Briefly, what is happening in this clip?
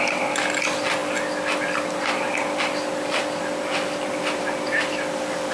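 Metal fork tapping and scraping against a plate while mixing and scooping rice, as irregular light clicks.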